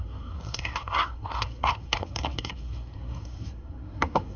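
Light clicks and crunchy rustling of small plastic items being handled: a quick run of taps and rustles in the first couple of seconds, then two sharper clicks near the end.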